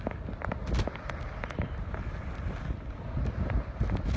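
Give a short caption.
Wind buffeting a phone microphone while skiing downhill, over the hiss and scrape of skis carving on packed, groomed snow, with frequent sharp crackles and pops.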